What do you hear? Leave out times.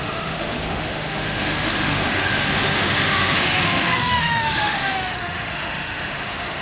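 MAN city bus driving past and pulling away.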